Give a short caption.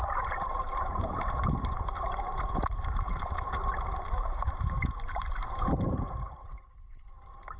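Boat machinery heard through the water: a steady mechanical hum with two held tones over a low rumble, with water gurgling.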